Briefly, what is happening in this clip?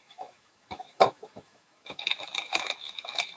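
Foil trading card packs being handled.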